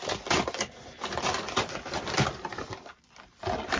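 Wrapping paper crinkling and tearing as a parcel is unwrapped by hand, in irregular rustles with a short pause about three seconds in.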